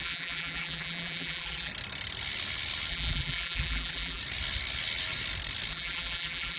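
Road bike drivetrain turned by hand: the chain runs steadily over the rear cassette and derailleur pulleys, with a couple of soft knocks about three and a half seconds in. A bent chain link catches in the derailleur pulley each time it comes around, making the pulley jump.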